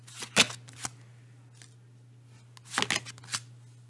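Tarot cards being shuffled and handled by hand: short papery riffling bursts about half a second in and again around three seconds in, as a card is drawn from the deck and laid down.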